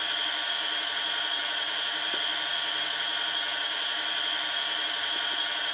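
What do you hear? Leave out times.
Sound decoder in a Bachmann OO-gauge Class 57 model diesel locomotive playing its engine sound through the model's small speaker: a steady diesel idle.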